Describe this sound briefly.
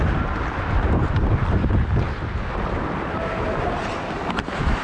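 Wind rumbling on a head-mounted GoPro's microphone as the hockey player skates.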